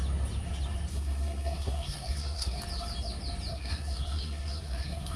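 Low rumble, with a small bird starting a fast trill of short falling chirps, about six a second, a little under two seconds in and keeping it up to the end.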